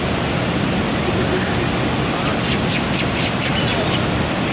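Steady rush of running water, with a small bird giving a quick run of about seven short, high, falling chirps around the middle.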